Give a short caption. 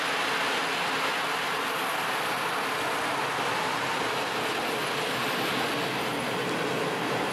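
Freight train of open coal wagons rolling past.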